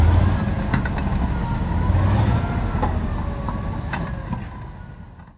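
Engine of a tracked all-terrain carrier running steadily as it drives through a shallow icy ford, with a few sharp clanks. The sound fades and cuts to silence near the end.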